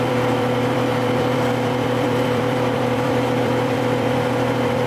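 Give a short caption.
GM TDH-5303 bus's diesel engine and drivetrain running at a steady speed: a constant drone with a steady whine over road noise, holding the same pitch throughout.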